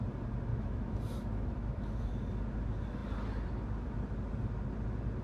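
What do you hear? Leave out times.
Steady drone of a classic Chevrolet Chevelle's engine, with tyre and wind noise, heard from inside the car while it cruises at road speed. A few brief knocks and clicks sound over it.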